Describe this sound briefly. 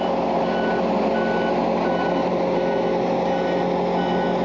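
Case Minotaur DL550 compact dozer loader working steadily under load, its diesel engine running, with its reversing alarm beeping in spells as it backs up.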